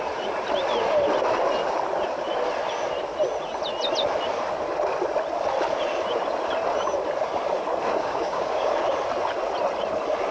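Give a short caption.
Steady rush of flowing river water, with many short, high bird chirps scattered over it and a couple of louder swells of water sound.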